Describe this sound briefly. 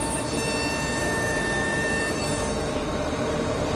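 CNC nesting router spindle running and cutting through a wooden board panel: a steady high whine in several tones over a dense machine noise.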